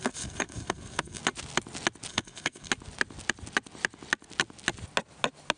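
Small axe chopping a wooden stick against a log, a quick, even run of sharp strokes at about three a second, shaping the blunt chisel end of a digging stick.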